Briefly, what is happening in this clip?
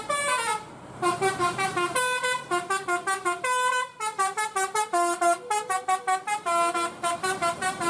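A steady vehicle rumble.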